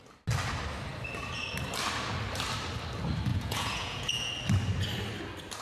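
Badminton players moving on a wooden sports-hall court: footsteps thudding and shoes squeaking in short high streaks, with a sharp racket hit on the shuttlecock a little after three and a half seconds in. The sound cuts out briefly at the start and again just before the end.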